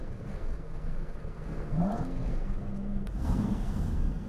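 Nissan 350Z's V6 engine heard from inside the cabin while the car accelerates. Its note climbs at the start, holds steady, and climbs again about two seconds in. The sound changes abruptly to a rougher engine noise a little after three seconds.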